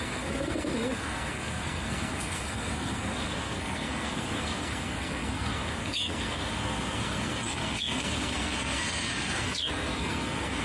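Outdoor birdsong. A dove coos once about half a second in, then a bird gives four short, high chirps spaced a couple of seconds apart, over steady low background noise.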